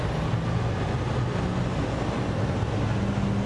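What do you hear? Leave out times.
Semi truck's diesel engine idling, a steady low drone under a constant rush of noise, heard from inside the cab.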